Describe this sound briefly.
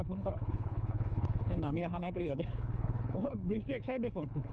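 Royal Enfield Himalayan 450's single-cylinder engine running at a steady cruise, heard from the rider's seat. A man's voice comes and goes over it several times.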